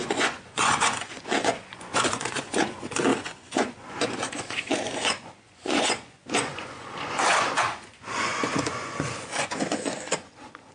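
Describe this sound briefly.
Steel joint iron scraping gritty sand-cement joint mortar off a joint board and pressing it into the joints between brick slips: a run of irregular, rasping scrapes.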